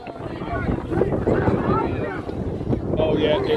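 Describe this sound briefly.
Several voices calling and shouting across a sports field, with wind rumbling on the phone's microphone.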